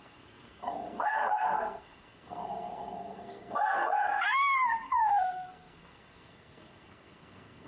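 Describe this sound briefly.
Scottish terrier howling.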